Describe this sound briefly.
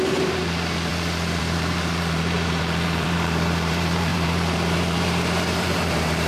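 Krone Big X 700 forage harvester chopping maize.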